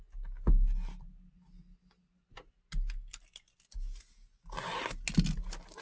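Plastic shrink wrap being torn and crinkled off a sealed box of Panini Contenders Draft Picks trading cards, with scattered handling clicks. There is a sharp knock about half a second in and a longer rustle near the end.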